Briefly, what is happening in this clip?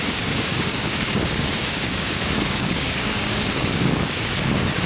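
Race car engine running at track speed, its pitch climbing and dropping back several times as it accelerates and shifts. Heavy wind rush on the camera microphone mounted outside the car largely buries it.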